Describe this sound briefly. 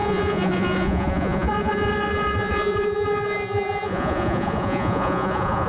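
Truck horn sounded in two long blasts.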